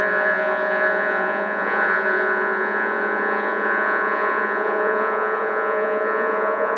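Race car engines running around the circuit, several engine notes at once gliding up and down as the cars accelerate and lift through the turns.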